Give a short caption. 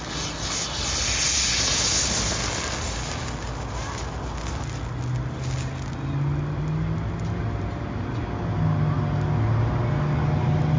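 Thermite of black iron oxide and aluminum powder igniting and burning.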